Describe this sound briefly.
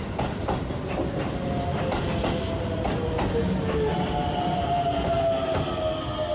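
Keisei 3700-series electric commuter train running close past: its traction-motor whine rises in pitch as it gathers speed, and its wheels click over the rail joints in a steady rhythm.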